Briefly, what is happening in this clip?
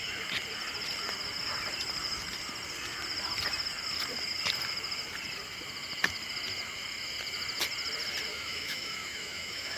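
Chorus of insects, a steady high trilling at several pitches at once, with a few faint short clicks scattered through.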